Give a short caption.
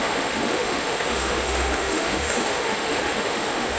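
Shallow mountain river flowing over stones and pebbles, a steady babbling wash of water. Several times, brief series of high bird chirps sound above it.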